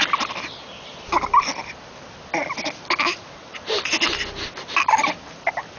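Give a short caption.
A baby making gravelly, throaty vocal noises in short bursts with pauses between them, forced enough to strain his throat.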